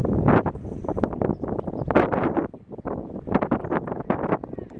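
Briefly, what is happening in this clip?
Wind buffeting the microphone in uneven gusts, rising and falling throughout.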